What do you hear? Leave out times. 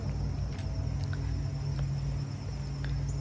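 Outdoor background noise: a steady low hum and rumble.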